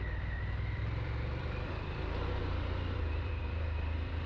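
Harley-Davidson Pan America's 1250 V-twin engine running at a steady pace while riding off road, with a haze of riding noise over it.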